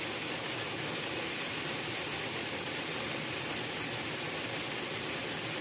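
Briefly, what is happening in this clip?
Waterfall and the rocky stream below it rushing: a loud, steady hiss of falling water.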